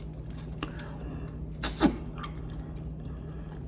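Wet mouth smacking and chewing while eating mussels, with a few sharp smacks and the loudest about two seconds in. The eater puts the smacking down to her braces.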